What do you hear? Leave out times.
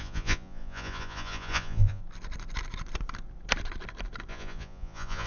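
Keys of an Ace Pad Tech Hall effect keyboard pressed and worked one at a time close to the microphone: irregular soft clicks with a scratchy rubbing of the switch sliders, the grainy key feel of the earlier model of the board.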